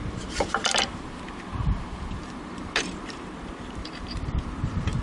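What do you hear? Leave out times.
Handling noise: about half a dozen short, sharp clicks and taps as an opened plastic battery pack and its cells are turned over in the hand.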